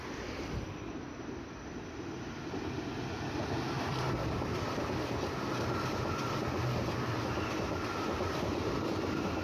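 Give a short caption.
Berlin U-Bahn train on line U2 approaching and running past at close range.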